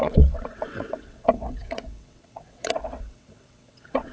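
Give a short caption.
Water splashing and sloshing against a swimmer's hand-held camera as it moves at and under the surface.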